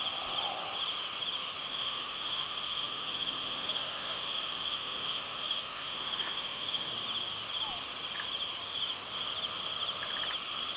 Wan Tsai South Campsite at midnight, Hong Kong, Sai Kung, 西貢 - Wan Tsai South Campsite at midnight
The campsite is located on Wan Tsai Peninsula in the Sai Kung West Country Park (Wan Tsai Extension), next to the Long Harbour (Tai Tan Hoi). You can feel the birds and insect orchestra at 4 a.m. alongside with some snoring of campers in the recording.
營地位於西頁西郊野公園灣仔擴建部分內的灣仔半島，鄰近大灘海。你可以聽到深夜四時的昆蟲雀鳥交響樂，加入一些營友的鼻鼾聲。
#Night, #Cricket, #Campsite, #Snoring, #Bird